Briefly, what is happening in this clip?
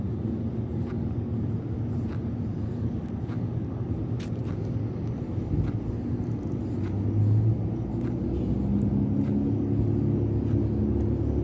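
A car engine running with road noise as the car moves along, its low hum shifting in pitch as the speed changes.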